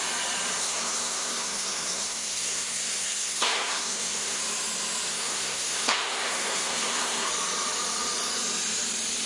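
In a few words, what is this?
steam locomotive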